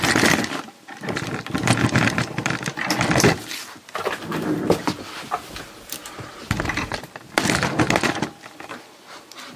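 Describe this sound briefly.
Handling noise as the camera is picked up and repositioned close to the microphone: irregular bursts of knocks, rubbing and rattling.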